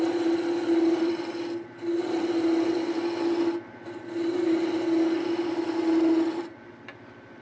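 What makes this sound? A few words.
wood lathe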